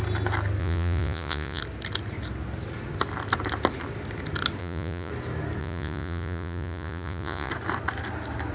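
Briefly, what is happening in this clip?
Ginger cat crunching and chewing dry kibble, a quick irregular run of small crisp cracks.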